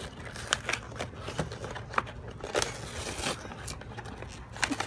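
Cardboard toy box with its plastic packaging being pulled and torn open by hand: irregular crackles and sharp clicks, with a longer rustle about three seconds in.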